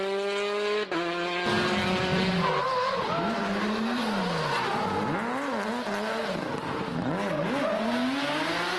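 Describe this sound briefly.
Rally cars driven hard, one after another: engines revving up and dropping back through gear changes, with tyre squeal. The sound changes abruptly several times as one car gives way to the next.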